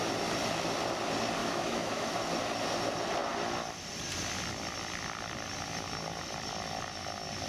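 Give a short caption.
A de Havilland Canada DHC-6 Twin Otter's two Pratt & Whitney Canada PT6A turboprop engines running with the propellers turning as the floatplane taxis on the water.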